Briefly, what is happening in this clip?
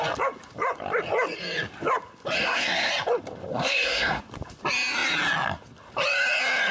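Feral pig squealing loudly and over and over as hunting dogs hold it, in repeated cries with short breaks between them.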